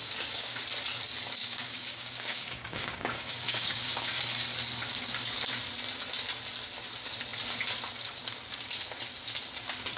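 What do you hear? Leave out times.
Pork belly strips frying in hot oil in a nonstick pan.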